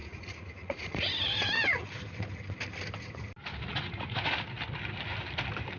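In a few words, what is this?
kitten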